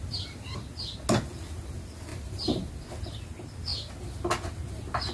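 Small birds chirping in the background, short falling chirps every second or so. A sharp knock of wood on wood about a second in, as the wooden crossbar is set on the pine tabletop, and a few lighter knocks near the end.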